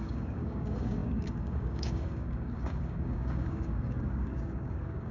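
Steady low rumble of road traffic, with a couple of faint clicks about one and a half seconds in.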